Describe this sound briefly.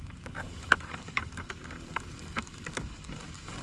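Scattered light clicks and rattles from a square wire-mesh crab trap as blue crabs are shaken and picked out of it.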